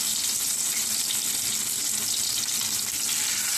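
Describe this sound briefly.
Whole threadfin bream (bisugo) frying in hot oil in a pan.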